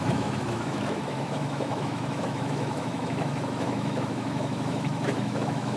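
Steady low hum from a small fishing boat on the water, with water lapping at the hull and a couple of faint ticks.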